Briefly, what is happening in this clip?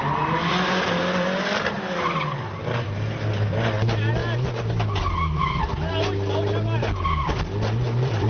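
Turbocharged AP-engined Chevrolet Chevette drift car heard from inside the cabin.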